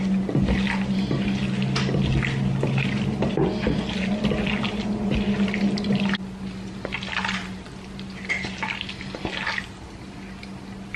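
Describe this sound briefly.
Gloved hands squishing marinated chicken pieces in a glass bowl, a wet mixing sound.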